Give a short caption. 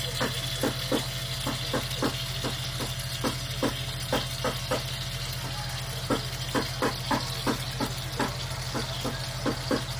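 Light clicks and taps as marinated chicken and pineapple are threaded onto skewers over a plastic container, over a steady low hum.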